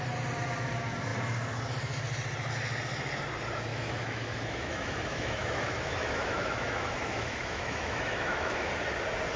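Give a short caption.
Two EMD GT26CW diesel locomotives passing, with their EMD 645 two-stroke diesel engines droning and an air horn sounding.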